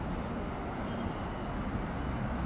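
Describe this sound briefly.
R188 subway train running: a steady low rumble of wheels and running gear on the track.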